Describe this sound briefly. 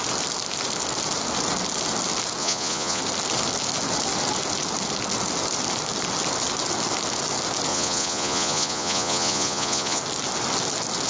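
Heavy tropical rain pouring steadily onto the railway track, its ballast and the trackside fittings, a dense even hiss.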